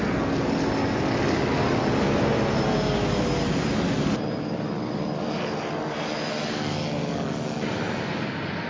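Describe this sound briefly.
Several propeller-driven WWII fighter planes' engines droning in flight.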